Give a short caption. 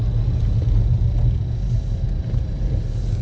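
Car door opened and shut with a loud thud.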